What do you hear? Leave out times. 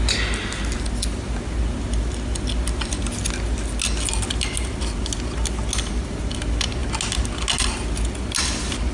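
Scattered light clicks and taps of a wire threader and small parts being handled while threading a Juki MO-6700DA serger's looper path, over a faint steady low hum.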